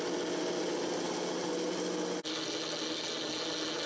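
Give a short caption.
Woodturning lathe spinning a cast epoxy-resin and cassette-tape blank, with a hand-held turning tool cutting into it: a steady scraping hiss over the lathe motor's hum.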